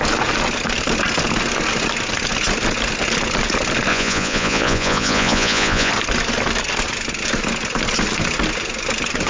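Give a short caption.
Mountain bike ridden over a rough, stony trail: steady rolling tyre noise with frequent clicks, knocks and rattles throughout.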